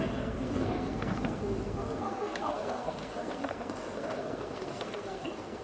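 Indistinct voices talking in the background over steady ambient noise, with a few faint clicks.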